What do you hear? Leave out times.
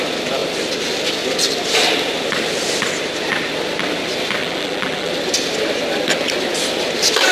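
Indoor tennis hall between points.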